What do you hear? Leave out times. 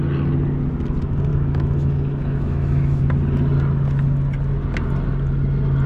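A steady low motor drone runs throughout, with a few small clicks and rattles from the rubber landing net and hook being handled.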